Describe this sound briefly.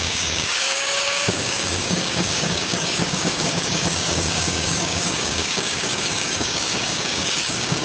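Handheld angle grinder running steadily, its abrasive disc grinding the steel blade of an old knife being restored.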